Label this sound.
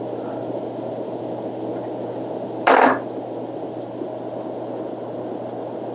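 handling noise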